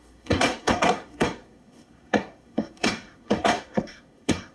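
Rolls of fabric tape being picked up and set down, knocking on the cutting mat and against each other: about a dozen sharp, irregular clacks and taps.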